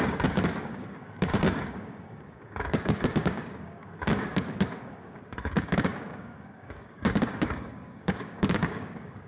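Aerial firework shells bursting in groups of several sharp bangs about every second and a half, each group trailing off in a rumbling echo.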